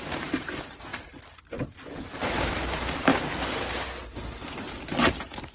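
Thin plastic wrapping crinkling and rustling as it is pulled off a new air purifier, coming in waves with the loudest stretch about two and a half to four seconds in.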